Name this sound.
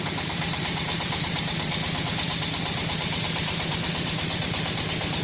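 brick machine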